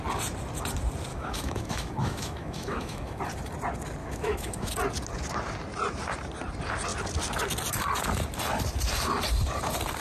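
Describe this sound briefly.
Two dogs moving about in snow.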